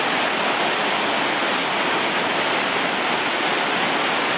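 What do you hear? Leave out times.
Floodwater of a flash-flooded creek rushing and churning through a stone-walled channel: a loud, steady rush of white water.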